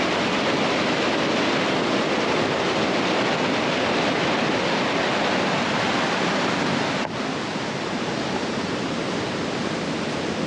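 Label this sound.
river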